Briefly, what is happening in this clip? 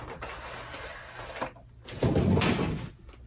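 Packaging being handled: a steady rustle.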